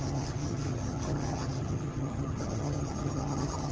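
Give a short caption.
Pencil shading on paper: faint, fast, scratchy back-and-forth strokes, with a few brief pauses.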